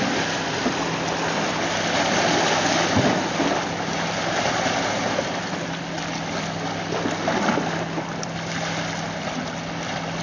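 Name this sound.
waves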